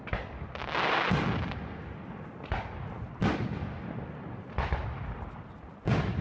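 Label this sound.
fireworks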